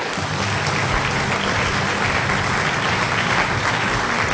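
Theatre audience applauding steadily at the end of a cabaret sketch.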